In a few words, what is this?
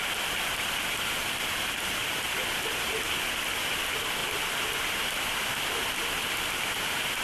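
background noise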